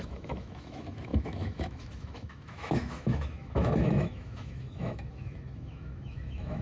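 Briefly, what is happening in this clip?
Hand disassembly of an old Mercedes-Benz W123 instrument cluster: a screwdriver working screws and metal gauge parts clinking and knocking on a wooden table, a string of separate sharp knocks.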